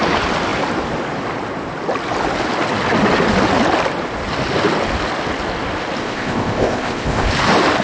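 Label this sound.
sea waves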